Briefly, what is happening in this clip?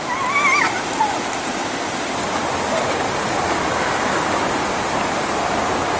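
Steady rush of a small waterfall spilling into a river pool.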